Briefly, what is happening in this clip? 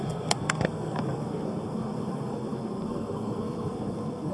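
1988 International 8300 truck's diesel engine idling steadily.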